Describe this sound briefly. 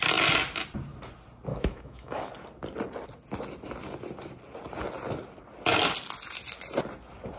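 Handling of a tan leather shoulder bag as a wallet and other small items are moved into it: rustling, knocks and small metallic clinks.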